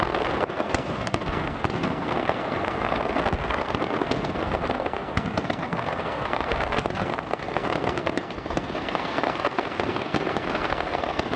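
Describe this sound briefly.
Aerial fireworks shells bursting in a dense, continuous barrage, the bangs running together with no pause.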